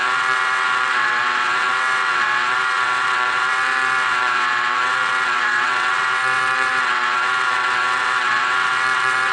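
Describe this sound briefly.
D-C Tornado Twin 5cc two-stroke glow engine, a boxer twin whose cylinders fire together, running steadily at about 7,700 rpm with its propeller spinning.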